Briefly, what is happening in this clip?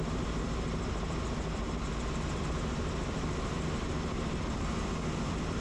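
Helicopter's engine and rotor running with a loud, steady drone.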